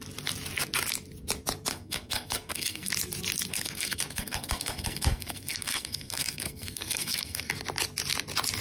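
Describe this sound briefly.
Plastic candy-bar wrappers crinkling and tearing as they are pulled open by hand.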